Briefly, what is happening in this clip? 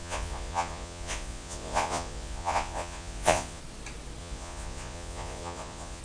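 Computer keyboard typing: faint, irregular keystrokes as shell commands are entered.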